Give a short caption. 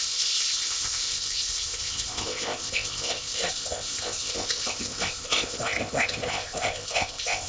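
Water running and draining through a shower-tray drain.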